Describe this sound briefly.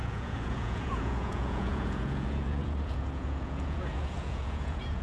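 Steady low rumble of heavy diesel semi-truck engines idling, with faint voices in the background.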